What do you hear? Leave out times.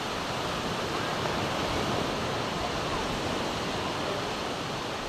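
Sea surf breaking and washing up a sandy beach.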